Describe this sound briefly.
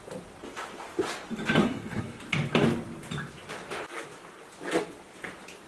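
A few separate sharp metal knocks and clanks as a motor rotor is handled and set up in a metal lathe's chuck; the lathe is not running.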